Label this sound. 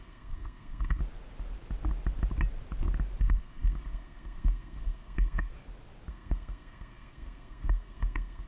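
horse hooves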